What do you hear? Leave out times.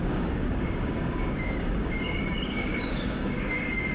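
London Underground Piccadilly line 1973 Stock train pulling into the platform. It rumbles in.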